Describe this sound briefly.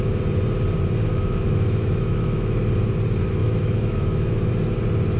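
Tractor engine running steadily under load, pulling a multi-bottom on-land moldboard plow through the field.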